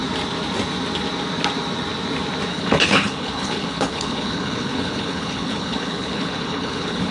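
A pot of seafood broth at a full rolling boil, bubbling steadily under a thick head of foam that is being skimmed off. A few sharp knocks of a utensil on the pot cut through it, the loudest a quick cluster of three about three seconds in.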